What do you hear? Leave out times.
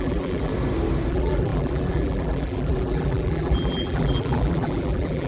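Steady rumble and hum inside a Washington Metro railcar, with a faint steady tone above it.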